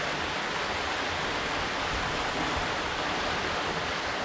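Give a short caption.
Lake Superior waves washing on a rocky shore, heard as a steady, unbroken wash, with wind blowing and gusting on the microphone.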